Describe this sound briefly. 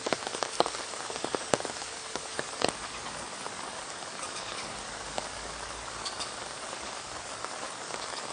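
Rain falling on a pond: a steady patter of countless drops hitting the water.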